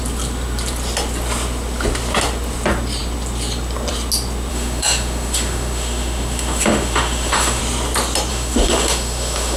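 Scattered light clinks and taps of dishes and cutlery in a small room, the sharpest a single ringing clink about five seconds in, over a low steady hum.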